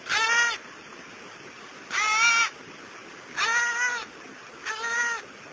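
New Caledonian crow calling repeatedly: five short, clear calls about every one and a half seconds, each about half a second long and rising and falling slightly in pitch.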